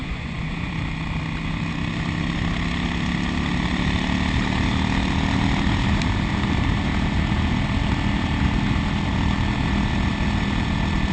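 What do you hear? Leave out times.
Cruiser motorcycle engine running at steady road speed under wind and road noise.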